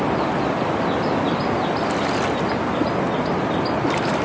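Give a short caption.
Shallow river water running steadily.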